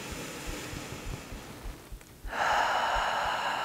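A woman taking a deep releasing breath: a soft inhale for about two seconds, a brief pause, then a louder, longer exhale from about two and a half seconds in.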